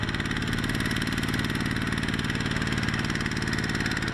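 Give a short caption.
Kubota two-wheel walking tractor's single-cylinder diesel engine running steadily under load as it pulls a trailer of rice sacks through mud.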